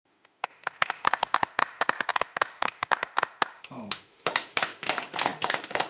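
A small group clapping, starting about half a second in, quick and uneven, with a few voices calling out among the claps.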